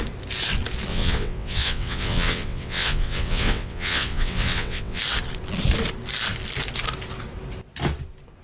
Plastic slinky bounced in hand back and forth in an audio-technica mic
fx, bugs, transition, flapping, wings